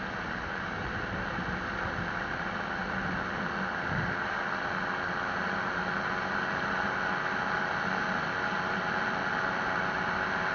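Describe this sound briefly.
Microlight aircraft's engine and propeller droning steadily in flight, mixed with a heavy rush of air over the microphone.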